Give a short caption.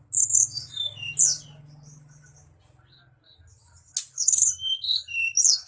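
Caged sulingan gunung songbird singing two phrases of clear whistled notes that glide down from high pitches.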